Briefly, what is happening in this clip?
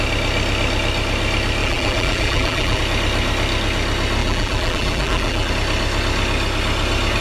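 Sumitomo S160 excavator's diesel engine running steadily at idle, heard from inside the cab.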